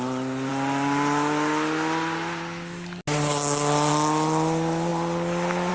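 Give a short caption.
Renault Clio rally car's engine revving hard under acceleration.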